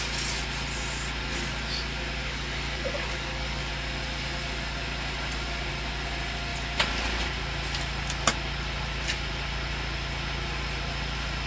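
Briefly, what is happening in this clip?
Steady low mechanical hum inside an enclosed Sno Bear ice-fishing cabin, with a few sharp clicks and taps from fishing tackle being handled.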